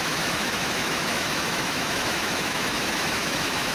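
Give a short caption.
Whitewater of the Brooks River rapids below Brooks Falls rushing steadily and evenly, with no breaks or other events.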